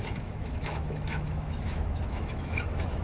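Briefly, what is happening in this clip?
Steel screwdriver tip scraping and clicking against old rivets on a rusty sheet-metal truck body as the rivets are pried out, in irregular ticks and scrapes. A low steady hum runs underneath.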